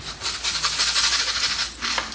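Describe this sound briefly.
Large paintbrush scrubbing thick gray paint across a canvas in broad back-and-forth strokes.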